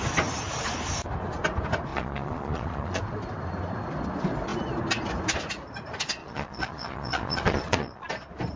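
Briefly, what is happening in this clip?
Construction site noise: a steady hiss with many metallic clanks and knocks.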